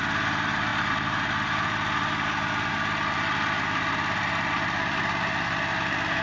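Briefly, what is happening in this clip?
Two-wheel tractor's single-cylinder diesel engine running steadily under heavy load, hauling a loaded trailer through deep mud and puffing black smoke.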